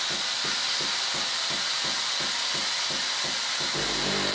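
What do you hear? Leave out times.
Philips LatteGo 3200 espresso machine frothing milk, a steady hiss over a faint low pulsing from the pump.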